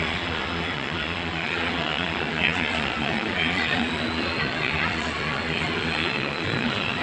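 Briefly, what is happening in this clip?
Indian Railways LHB passenger coaches of an express train running past close by: a steady rumble and rush of wheels on rails, with a faint high whine.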